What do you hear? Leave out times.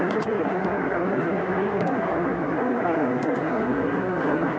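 Steady cabin noise of a jet airliner in flight at altitude, heard from inside the cabin: engine and airflow noise, even and unchanging.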